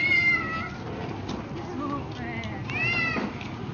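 A small pet's two high, drawn-out cries, one just after the start and a shorter one about three seconds in, with faint voices of people around.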